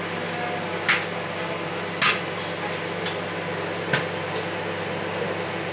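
Popcorn kernels popping inside a running Sanyo 800 W microwave oven: three sharp pops, the loudest about two seconds in, and a couple of fainter ones, over the oven's steady hum.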